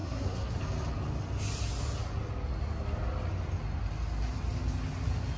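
Steady low outdoor rumble, with a short hiss of air about one and a half seconds in.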